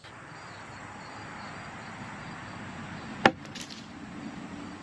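One sharp wooden knock about three and a half seconds in, as a 2x4 frame piece is handled, over a steady hiss of insects.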